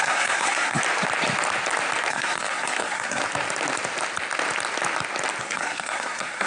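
Large audience in an auditorium applauding: a dense patter of many hands clapping that starts at once and eases slightly toward the end.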